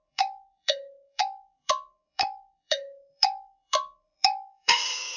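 Percussion strikes with a bell-like ring, evenly about two a second, alternating between a lower and a higher pitch, then a loud ringing crash about four and a half seconds in.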